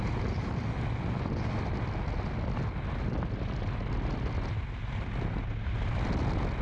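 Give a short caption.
Loud, steady wind rush buffeting the microphone of a camera mounted on the bonnet of a vehicle driving over desert sand tracks, with the vehicle's engine and tyre noise underneath.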